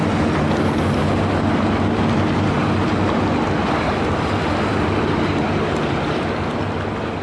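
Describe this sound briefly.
Tugboat's twin Niigata 6L26HX diesel engines running steadily under the rush of bow wash and wind on the microphone.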